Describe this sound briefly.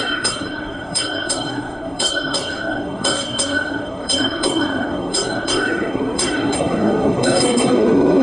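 Level-crossing warning bell of AŽD 71 signals ringing in regular strokes throughout.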